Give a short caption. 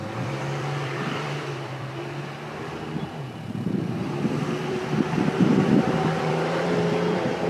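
An unseen engine running nearby.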